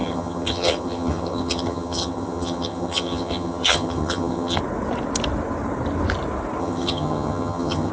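A person eating fish with her fingers: faint chewing with scattered small wet mouth clicks and lip smacks, and one sharp, louder smack about three and a half seconds in as her fingers are at her lips.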